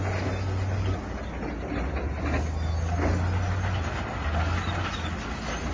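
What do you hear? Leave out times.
Heavy diesel earthmoving machinery at work: a steady low engine drone that dips briefly several times, with scattered clanks and rattles over it.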